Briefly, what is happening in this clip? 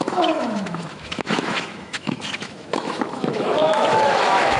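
Tennis rally on a clay court.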